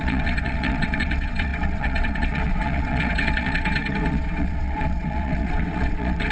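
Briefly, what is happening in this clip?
John Deere 850J crawler dozer's diesel engine running steadily under load while the machine pushes dirt with its blade.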